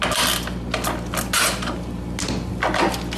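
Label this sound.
ratchet wrench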